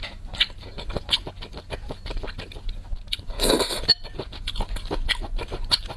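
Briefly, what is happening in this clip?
Close-miked eating of spicy instant noodles.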